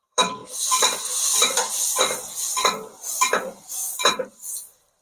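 Doughnut balls deep-frying in hot oil, sizzling, while a metal slotted turner clinks and scrapes against the metal pot as they are turned, about twice a second. The sizzle is strongest for the first couple of seconds, and everything stops about five seconds in.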